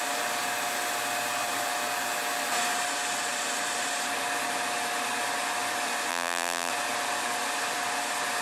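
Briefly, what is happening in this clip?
Tormach PCNC 770 CNC mill running, its spindle whining at a steady pitch as a thin end mill cuts a block of polystyrene insulation foam.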